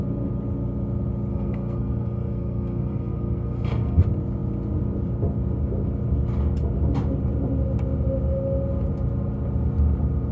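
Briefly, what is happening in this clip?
Chiba Urban Monorail Type 0 suspended monorail running, heard inside the driver's cab: a steady mechanical hum with several steady motor tones, and a few sharp clicks.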